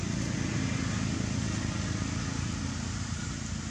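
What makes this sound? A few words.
vehicle engine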